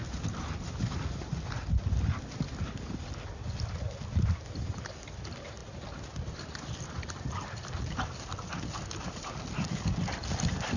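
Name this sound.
horse hooves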